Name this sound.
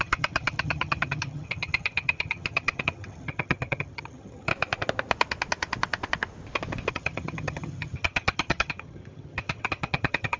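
chisel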